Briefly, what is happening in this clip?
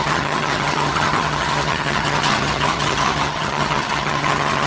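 Two metal spatulas chopping rapidly on a frozen steel rolled-ice-cream cold plate: a dense, steady metallic clatter over a low hum.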